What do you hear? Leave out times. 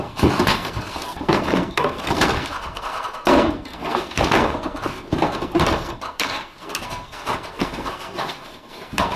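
Irregular knocks, scrapes and clatter as a new roof vent fan frame is handled and set down into its opening in a riveted metal camper roof.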